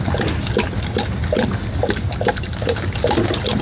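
Cane Corso puppies eating together from a shared piece of food, with irregular wet chewing and smacking sounds, two or three a second.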